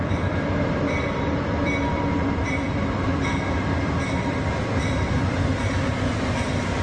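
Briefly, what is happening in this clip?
An Amtrak passenger train led by a GE P42 Genesis diesel locomotive pulls slowly into the station, with a steady heavy rumble of the diesel engine and rolling wheels. Double-deck passenger cars follow with rail and wheel noise.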